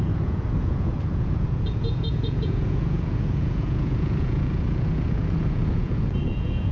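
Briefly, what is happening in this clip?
Suzuki GSX-R150's single-cylinder engine running on the move, under steady wind and road noise, amid surrounding motorbike and car traffic.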